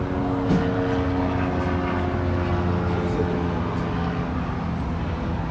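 A steady engine drone: a low hum with several steady tones that shift slightly in pitch, with one brief sharper sound under a second in.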